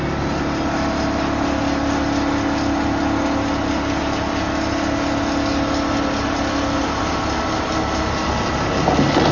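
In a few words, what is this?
truck engine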